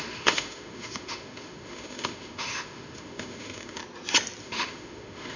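Small craft scissors snipping through cardstock: a handful of short, crisp snips spread out, as the corners are trimmed off the tabs of a folded box template.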